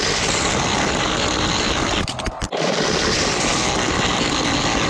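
Loud, steady rolling noise of a GoPro camera car running down a toy race track, picked up by the camera's own microphone. It drops out briefly about two and a half seconds in.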